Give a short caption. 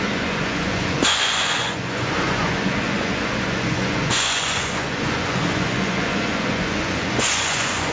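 A man breathing out sharply through his mouth on each repetition of a dumbbell stiff-leg deadlift.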